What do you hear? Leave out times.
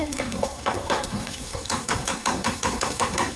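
Lentils frying in hot oil in a pot, stirred with a spatula: a steady sizzle under many sharp clicks and scrapes of the spatula against the pot.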